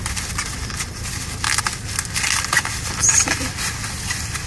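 Bubble wrap being handled and unwrapped, crinkling and rustling in short bursts, with one sharp snap a little under three seconds in.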